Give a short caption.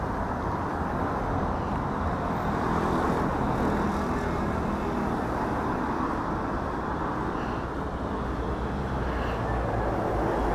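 Road traffic, a steady wash of car engine and tyre noise with a low rumble, rising and falling as vehicles pass.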